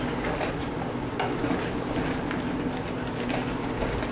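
Wooden spoon stirring chopped vegetables in a stainless steel pot, with a few faint, irregular clicks of the spoon against the pot's side.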